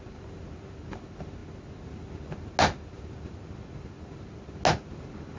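A few sharp, short clicks, the two loudest about two and a half and four and a half seconds in, as a thin pry tool works around the glued edge of an HTC Desire Eye's display held up by a suction cup.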